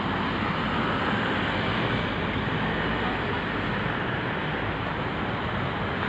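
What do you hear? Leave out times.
Outdoor street traffic noise.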